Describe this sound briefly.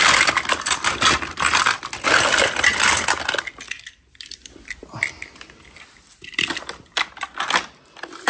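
Small hard plastic toys clattering and clicking against each other as they are handled and rummaged through.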